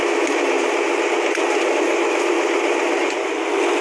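Two-way radio hissing with static between transmissions, with three sharp clicks, the second the loudest.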